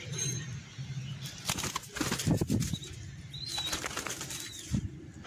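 Pigeons' wings flapping in a rapid flurry of strokes, loudest one and a half to two and a half seconds in, then a shorter flurry around three and a half seconds in.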